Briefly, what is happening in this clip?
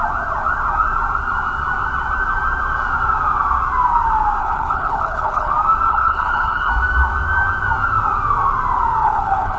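Emergency vehicle siren wailing.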